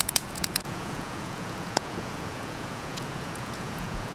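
Wood campfire burning: a steady rushing hiss with a quick run of sharp snaps in the first second and a single loud pop about two seconds in.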